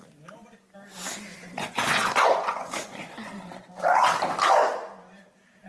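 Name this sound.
dog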